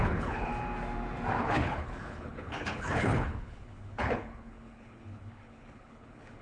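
Tobu 50050 series train's sliding passenger doors closing before departure. A sudden thud comes just after the start, louder rushing noise follows around two and three seconds in, and a final thud comes about four seconds in as the doors shut.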